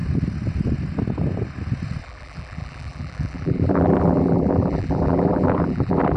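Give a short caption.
A John Deere 5405 tractor pulling a rotavator, heard from across the field as a distant engine rumble.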